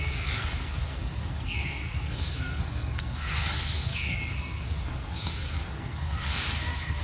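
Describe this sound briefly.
Forest ambience: a steady high insect drone.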